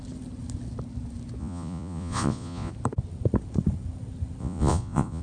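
A basketball knocking and bouncing on hard surfaces: several sharp thuds in the second half, the loudest about five seconds in, over a faint steady low hum.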